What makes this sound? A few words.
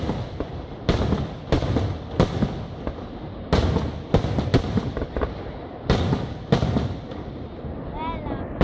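fireworks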